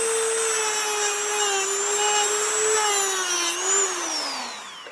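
Dremel rotary tool with a cut-off wheel running at a steady high whine while it cuts slots in a pulley's circlip. Its pitch sags and wavers under the cutting load, then it is switched off about four seconds in and winds down to a stop.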